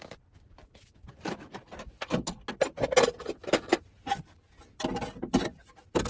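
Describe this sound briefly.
Metal rocker cover being set back onto the engine's cylinder head.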